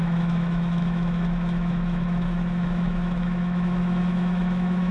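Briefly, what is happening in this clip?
Motorcycle engine running at a steady cruising speed, a loud, even drone that holds one pitch, over road noise.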